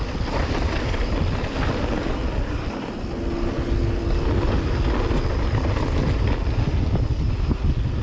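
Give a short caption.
Wind buffeting the microphone as a mountain bike rolls fast down a dirt trail, a steady low rush with tyre noise and small knocks from the bumps.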